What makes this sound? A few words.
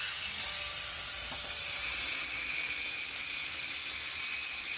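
power tool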